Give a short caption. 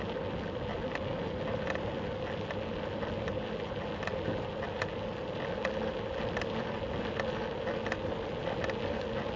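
Bicycle rolling over paving tiles, heard from a camera on the bike: a steady rush of tyre noise with frequent small ticks and rattles.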